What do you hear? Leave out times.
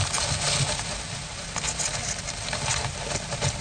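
An adult bird shifting and turning in a nest cup of dry grass inside a wooden nest box, scratching and rustling the nest material in bouts of quick scratchy clicks.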